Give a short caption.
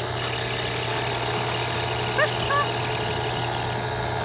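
Steady low hum of a Swift Paws lure-coursing machine's motor reeling in the lure line.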